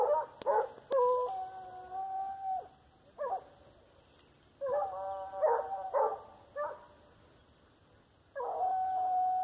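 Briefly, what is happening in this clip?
Hunting dog baying while on the trail of a paca.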